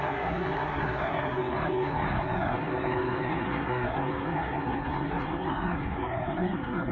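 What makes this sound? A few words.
truck engine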